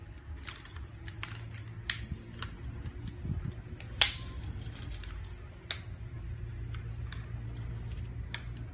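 Hard plastic toy pieces clicking and knocking irregularly as they are handled and fitted together, with one sharper click about three and a half seconds in.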